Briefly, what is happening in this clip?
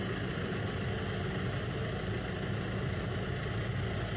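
The Kubota M7171's 6.1-litre four-cylinder diesel engine runs steadily, its revs lifting slightly and dropping back several times. A few faint clicks are heard over it.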